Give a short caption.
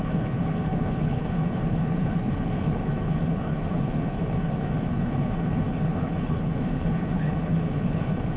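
Steady electrical hum and hiss from a remote nest camera's audio feed.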